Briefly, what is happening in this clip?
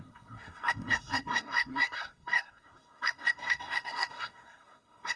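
Flock of Canada geese honking in flight.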